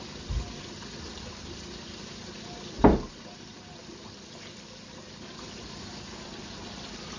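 Chicken pieces deep-frying in a large pot of hot oil, a steady bubbling sizzle, with a loud knock about two and a half seconds in and two fainter knocks.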